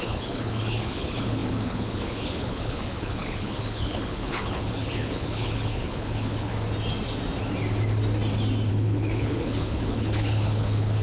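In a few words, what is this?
insects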